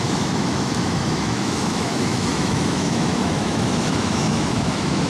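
Steady wind and ocean surf noise, with wind rumbling on the microphone.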